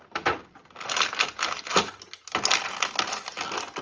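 Clear plastic toy packaging crinkling and crackling as it is handled and worked open, starting about a second in as a dense run of sharp crackles.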